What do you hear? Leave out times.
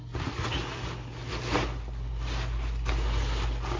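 A thin fabric foldable backpack rustling and crinkling as it is handled and folded by hand to be stuffed back into its pouch, with several sharper rustles along the way.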